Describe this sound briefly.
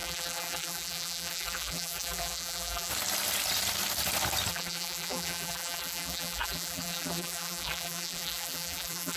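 Batter-coated tapioca balls deep-frying in hot oil.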